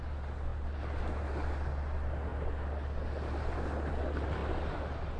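Wind buffeting the phone's microphone with a steady low rumble, over small Gulf waves washing onto the sandy shore.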